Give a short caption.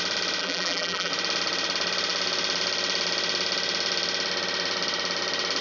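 Steady mechanical whirr of a running 8 mm film projector, even in pitch and level throughout.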